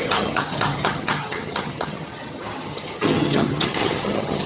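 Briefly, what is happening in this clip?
Squash ball being struck by rackets and smacking off the court walls in rallies, sharp echoing hits in a large hall.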